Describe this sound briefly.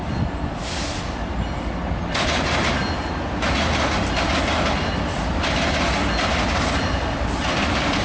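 A lashup of six GE diesel locomotives running light.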